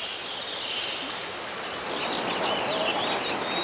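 Steady rush of a mountain forest stream over rocks, with a bird twittering in quick high chirps for a second or two in the second half.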